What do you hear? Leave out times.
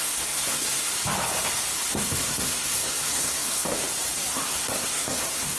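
Multi-colour fountain-type firework cracker ('falls') burning with a steady loud hiss.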